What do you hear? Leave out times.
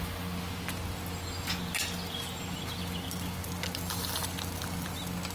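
Turkey baster drawing up pan juices from a drip pan under a pork shoulder: a few small squishes and clicks over a steady low hum.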